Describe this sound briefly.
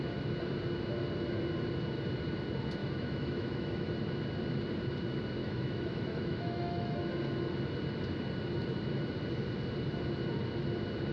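Boeing 737-800's CFM56-7B engines and airflow heard from inside the passenger cabin on approach: a steady roar with a thin, steady whine on top.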